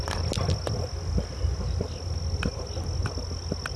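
An insect trilling steadily at one high pitch, with scattered sharp clicks and taps from hands handling a dragon fruit stem close to the microphone; the loudest clicks come about half a second in.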